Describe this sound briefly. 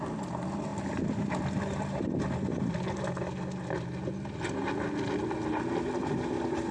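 Mercedes-Benz G500's V8 engine pulling the SUV up a steep, loose, rocky track, its pitch rising and falling with the throttle.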